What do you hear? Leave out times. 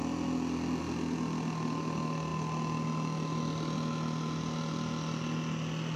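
New Mercury 2.5 hp four-stroke outboard running steadily under way, pushing a small duck boat at cruising throttle while it is being broken in, with water hiss from the hull and wake.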